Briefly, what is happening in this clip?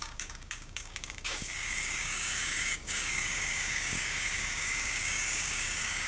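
Aerosol spray paint can, fitted with a clip-on trigger handle, spraying with a steady hiss.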